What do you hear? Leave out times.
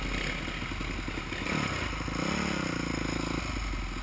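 Supermoto motorcycle engine under way, the revs rising and falling again and again as the bike is ridden slowly.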